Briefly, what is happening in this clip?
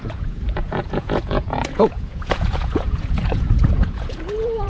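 Australian pelican lunging into shallow water after a fish.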